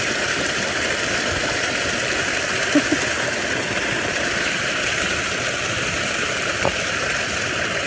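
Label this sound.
pool waterfall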